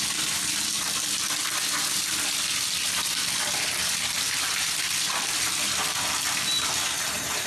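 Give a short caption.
Water running hard from a bathtub spout into the tub as the faucet is tested with its new valve stems.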